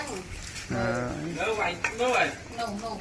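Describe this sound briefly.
Women talking, with a few light clinks of a metal spoon scooping soaked sticky rice from an aluminium basin.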